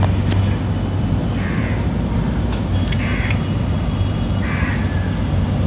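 Three short, rough bird calls about a second and a half apart, over a steady low hum.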